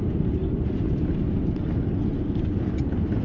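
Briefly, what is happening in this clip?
Airbus A350-900 touching down.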